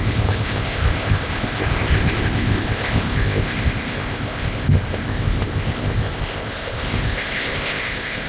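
Wind rushing and buffeting the camera's microphone: a steady rumbling hiss, with one brief low thump about four and a half seconds in.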